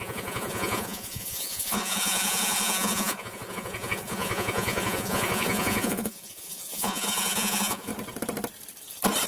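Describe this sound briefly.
Yamaha FT9.9 four-stroke outboard on electric start cranking over in about eight short bursts, each begun with a sharp clack, struggling to catch on a cold start. The hard start is put down to a faulty automatic choke, which the owner finds is getting no voltage to its electrothermal valve.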